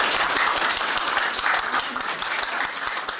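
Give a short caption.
An audience applauding, starting a moment in, strongest early on and slowly dying down.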